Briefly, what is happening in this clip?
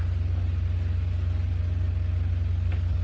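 A steady low hum, with a few faint light taps over it.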